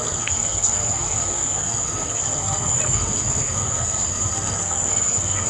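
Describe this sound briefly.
Insects calling steadily on one high pitch without a break, over a low steady rumble.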